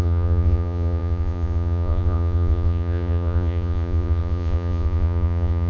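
Steady low rumble of a moving road vehicle heard from inside, with a thin steady high tone above it and people talking indistinctly.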